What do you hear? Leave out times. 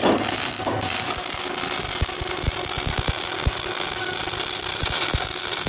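Semi-automatic wire-feed welder arc crackling steadily as a bead is laid along the seam of a steel floor plate on a truck's cargo bed. This is the full weld run over plates that were first tack-welded in place.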